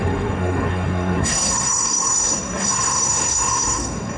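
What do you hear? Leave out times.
Caltrain passenger train rolling slowly past.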